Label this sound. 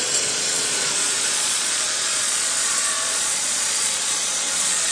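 workshop tools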